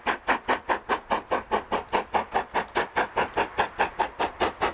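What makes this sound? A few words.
steam locomotive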